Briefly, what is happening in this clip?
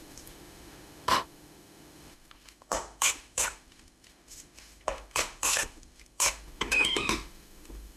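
Diced raw chicken hitting a hot non-stick frying pan.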